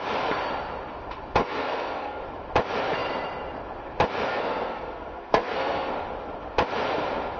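Six rifle shots, slow and evenly paced about a second and a half apart, fired through a barricade port, over a steady rushing noise.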